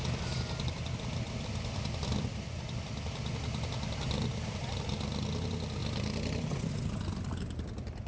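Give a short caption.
Shelby Cobra–style roadster's engine rumbling low and steady through its side exhaust pipes as it rolls slowly past.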